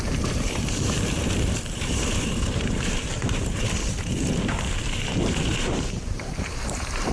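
Mountain bike rolling fast over a gravel singletrack: heavy wind buffeting on the action camera's microphone over the rumble of the tyres, with frequent small clicks and rattles from the bike.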